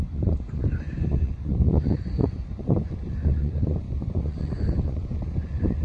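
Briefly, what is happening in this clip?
Wind buffeting the microphone.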